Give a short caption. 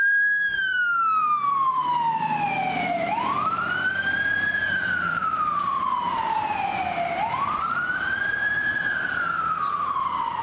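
Fire engine running steadily as it pulls out.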